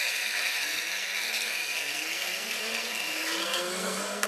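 Handheld gas blowtorch burning with a steady hiss as it heats a metal cigar tube, with a faint tone slowly rising in pitch underneath. Near the end a few clicks come and the hiss drops away.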